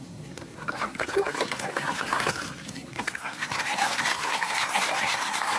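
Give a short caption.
Water sloshing and splashing in a plastic tub as a plastic toy rifle is swished and scrubbed through it by hand.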